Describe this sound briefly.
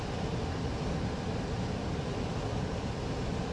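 Blower of a Bryant electric-heat air handler running steadily with its cabinet open, a constant rush of air and motor noise.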